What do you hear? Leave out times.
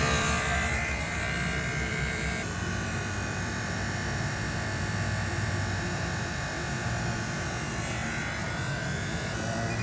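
NAVAC NP2DLM 2 CFM cordless 18-volt vacuum pump running while evacuating an air-conditioning system.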